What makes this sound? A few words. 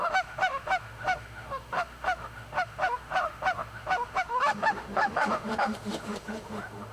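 goose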